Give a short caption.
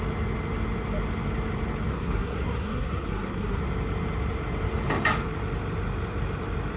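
2007 Ford F450's 6.0-litre Power Stroke V8 turbo diesel idling steadily, with a few short clunks.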